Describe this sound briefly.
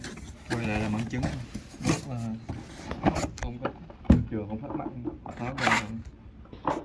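Handling of unboxing packaging: plastic wrapping rustling and cardboard scraping, with irregular small knocks and clicks.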